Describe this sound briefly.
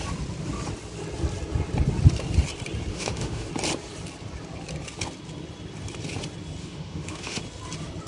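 Spinach being picked by hand from a grow bag: leaves rustling, with scattered sharp clicks and snaps as the stems are handled.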